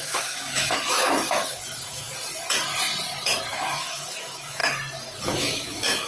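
Long metal spatula scraping and knocking irregularly against the inside of an aluminium pressure cooker as chicken pieces are stirred and fried, with a light sizzle underneath.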